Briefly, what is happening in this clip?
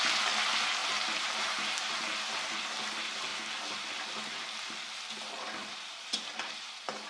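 Ginger-garlic paste and chopped onion frying in hot ghee.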